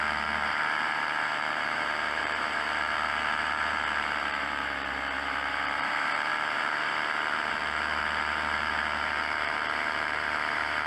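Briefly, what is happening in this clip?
Paramotor engine and propeller running steadily in flight.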